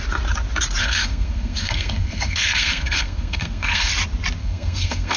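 Paper rustling and sliding as the coffee-dyed pages and card tags of a handmade journal are handled and turned, in a string of soft scrapes, with one sharper tap about four and a half seconds in.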